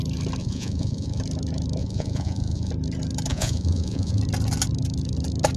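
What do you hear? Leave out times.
Car idling in traffic, heard from inside the cabin as a steady low hum, with scattered light clicks and rattles.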